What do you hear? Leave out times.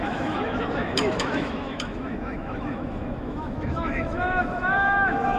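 Football players and coaches shouting across an empty stadium pitch, their calls carrying with no crowd noise.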